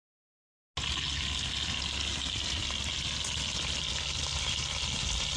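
Half a leg of lamb searing in a cast iron pot hung over a wood fire: steady sizzling with a few sharp crackles from the fire. It starts suddenly about half a second in, after total silence.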